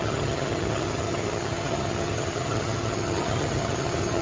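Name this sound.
sawmill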